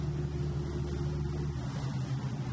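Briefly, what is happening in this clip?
Sportfishing yacht's inboard engines droning steadily on the water.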